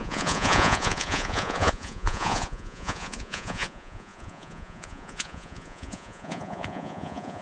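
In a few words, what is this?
cooking gear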